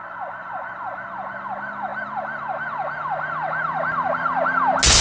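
Emergency-vehicle siren in a fast yelp, about three falling sweeps a second, growing louder. Near the end a sudden loud crash of a glass bong shattering.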